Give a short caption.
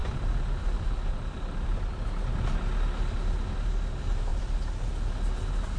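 Dacia Duster driving along a rough dirt lane: a steady low engine and tyre rumble with no change in pace.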